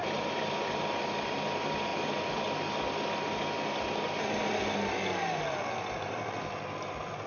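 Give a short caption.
Kenwood stand mixer running steadily as its balloon whisk beats egg whites in a stainless steel bowl, whipping them to soft peaks.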